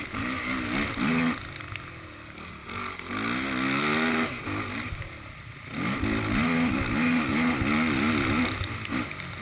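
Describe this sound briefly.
Honda racing quad's engine, recorded on board, revving hard with its pitch rising and falling over and over as the throttle opens and shuts through the gears.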